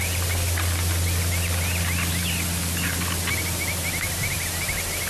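Songbird chirping faintly in runs of quick, repeated high notes, over a steady low hum.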